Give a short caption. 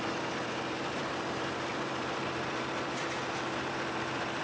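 Unimog engine running at a steady speed as the truck drives across a mown meadow, heard from the cab: a constant, loud engine note with no change in pitch.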